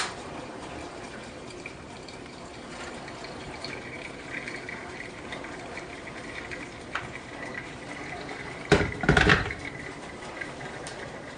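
Hot water pouring from an electric kettle onto coffee grounds in a paper filter cone, a steady trickling pour. About nine seconds in, a few loud knocks as the kettle is set back down on its base.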